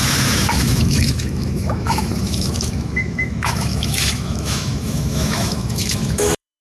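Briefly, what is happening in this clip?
A hand splashing and scooping water at the edge of a concrete bank, with trickling, dripping water and small sharp splashes.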